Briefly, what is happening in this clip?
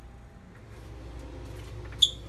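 Steady low hum inside an Amtrak passenger car.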